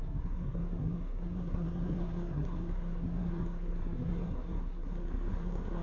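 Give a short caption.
Audi RS Q8's twin-turbo V8 exhaust, with its large resonator deleted, on the move.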